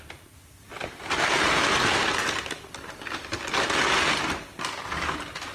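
Plastic shopping bag rustling and crinkling as fruit in mesh net bags is handled inside it, in two main bursts with lighter rustles between.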